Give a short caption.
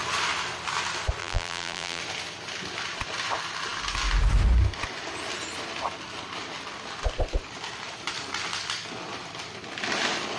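Dry cat kibble pouring from a crinkling plastic bag and rattling onto a plastic tray, with a few dull knocks.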